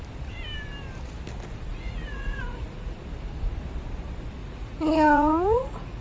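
A domestic cat meows once, loudly, about five seconds in: a call lasting nearly a second that dips and then rises in pitch.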